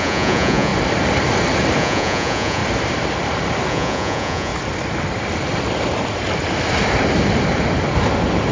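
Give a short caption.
Small surf breaking and washing up a flat sandy beach.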